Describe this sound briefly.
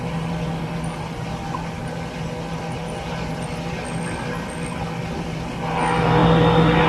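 Vintage Ski-Doo Olympique snowmobile's single-cylinder two-stroke engine running at a steady pitch while riding along.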